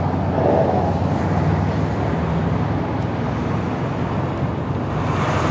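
Toyota 1KZ-TE 3.0-litre turbo-diesel inline-four idling steadily, heard from the rear at the tailpipe.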